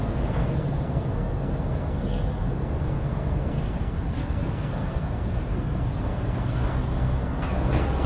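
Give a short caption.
Steady, loud street traffic: the engines of passing jeepneys, motorcycles and cars.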